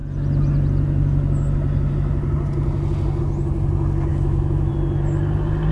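Small ferry boat's motor running with a steady drone.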